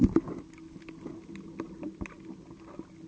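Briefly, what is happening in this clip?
Underwater sound picked up by a snorkeller's camera: a steady low hum under muffled water movement, with scattered sharp clicks and crackles.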